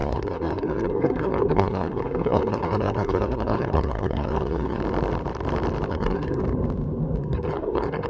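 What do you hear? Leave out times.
Steady rushing wind noise on a bicycle-mounted camera's microphone as a road bike descends at speed.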